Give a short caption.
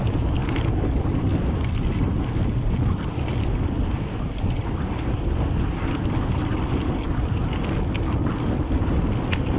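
Wind buffeting the camera microphone and mountain bike tyres rolling over a gravel track at descending speed, a steady rushing rumble. Small clicks and rattles are scattered throughout.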